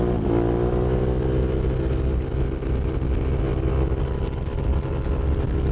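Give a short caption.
Ducati 916 superbike's V-twin engine at racing speed. Its pitch repeatedly climbs as the bike accelerates and drops back as it slows for corners.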